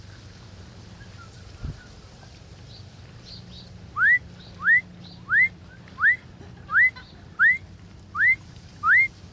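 A person whistling a run of eight short notes, each sliding upward in pitch, evenly spaced a little under a second apart and starting about four seconds in.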